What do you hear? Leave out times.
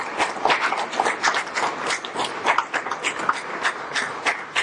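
Audience applause.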